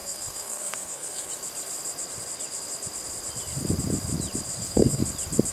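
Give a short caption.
Insect chorus trilling steadily: a dense, high, rapidly pulsing buzz.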